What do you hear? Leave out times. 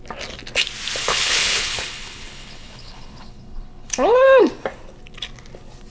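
Biting and chewing juicy pineapple flesh without hands: wet, crunchy mouth sounds with many small clicks.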